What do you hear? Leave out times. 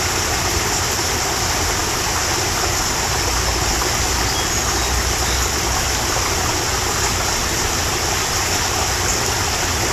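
Steady rush of running water from a small aviary stream.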